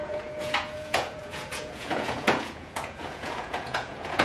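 Plastic takeaway food containers and bags being picked up and put down on a counter while it is cleared: a string of separate knocks, clicks and rustles.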